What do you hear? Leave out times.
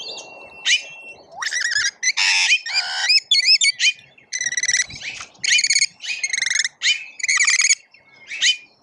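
Rainbow lorikeets screeching and chattering in quick runs of short, harsh calls, one after another with only brief pauses.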